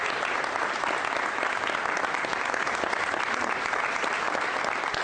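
Dense, steady applause from a large crowd of people clapping, marking the end of a speech.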